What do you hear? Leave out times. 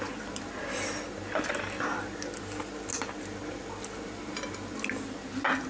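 Close-miked eating sounds of a person working through pickled crab: small wet clicks and squishes of mouth, fingers and shell.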